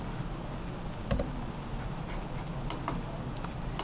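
A few sharp computer mouse clicks, one about a second in and a quick pair near three seconds, over a faint steady hum.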